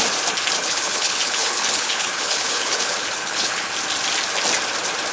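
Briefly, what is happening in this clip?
Water from a hose spray nozzle pattering on the plastic hull of an upturned boat and splashing onto wet concrete: a steady, rain-like spray with irregular splashes.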